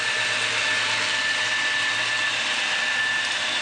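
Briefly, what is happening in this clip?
HO-scale model freight train of autorack cars running past on the track: a steady whirring rolling noise with a constant thin hum over it.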